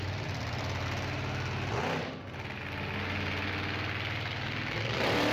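Monster truck engine running hard, easing off briefly about two seconds in, then coming back on the throttle louder near the end.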